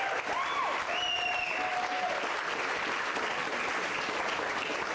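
Audience applauding steadily, with a few high pitched calls over the clapping in the first two seconds.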